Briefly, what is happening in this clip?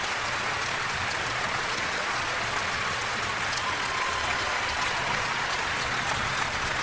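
Arena crowd applauding steadily, a dense even patter of many hands clapping in support of an injured player being taken off the court on a stretcher.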